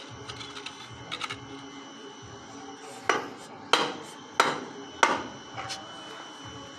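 A hammer striking steel four times, evenly spaced about two-thirds of a second apart, each blow with a short metallic ring, after a few light taps.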